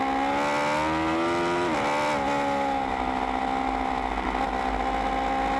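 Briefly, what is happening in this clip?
A 2016 Aprilia Tuono V4 1100 Factory's 1077 cc V4 engine, breathing through a baffled Austin Racing GP1R end can, pulling hard at track speed. Its note climbs and falls as the bike accelerates and slows for bends.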